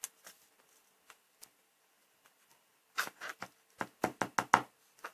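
Light taps of a liquid-glue bottle's tip dabbing dots of glue onto cardstock laid on a craft mat. A few scattered taps come first, then a quick run of sharper taps about three seconds in.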